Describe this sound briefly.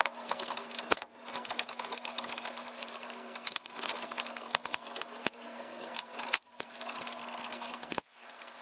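A power tool running with a fast mechanical rattle while the brake caliper bracket bolts come off.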